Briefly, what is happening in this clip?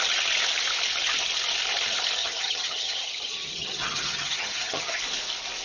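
Boiled duck eggs sizzling loudly in hot oil and ghee in an aluminium kadai as they go in and begin to fry, the sizzle easing a little, with a few light knocks as the eggs are moved about with a spatula.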